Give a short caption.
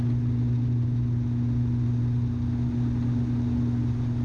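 ATR 72 turboprop engines and propellers at takeoff power, heard inside the cabin.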